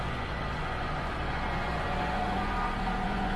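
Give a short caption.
Kubota L3901 compact tractor's diesel engine running steadily while its front loader and grapple carry an oak log.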